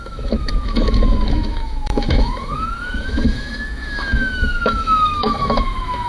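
A wailing siren, its single tone slowly falling and rising in pitch, with a few sharp knocks, the loudest about two and five seconds in.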